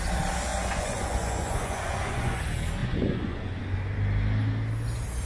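Motor vehicle engine running nearby on the street: a low steady hum over road noise.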